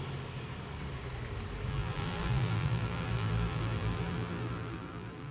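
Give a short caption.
Limited pro stock pulling tractor's turbocharged diesel engine revving up and held at full throttle during a pull.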